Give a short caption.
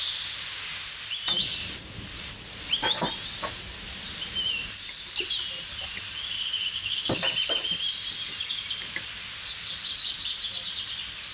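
Many birds chirping and trilling over a steady hiss, from a recorded nature-sound birdsong track.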